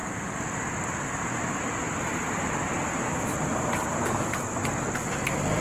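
Steady road and wind noise of a moving car, heard from inside the cabin, with a thin steady high-pitched whine over it and a few faint ticks partway through.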